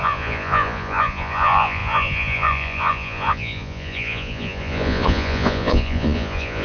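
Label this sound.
crow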